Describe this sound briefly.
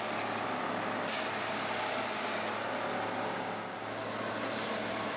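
Plasser track tamping machine at work, its engine and tamping units running loudly and steadily with a low hum and a high whine.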